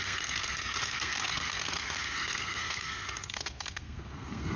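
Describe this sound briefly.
Ground fountain firework (Legend Fireworks Neon Fountain) spraying sparks with dense crackling.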